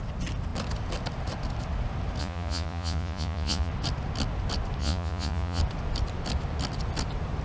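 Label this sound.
knife on wood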